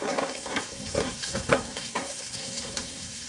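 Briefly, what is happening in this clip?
Chicken sizzling as it fries in oil in a pan.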